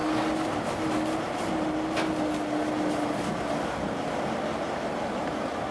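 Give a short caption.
Vintage double-decker bus running along the road, heard from on board: engine and transmission note with the body and windows rattling.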